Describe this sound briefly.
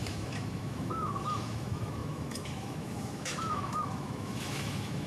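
A bird calling repeatedly.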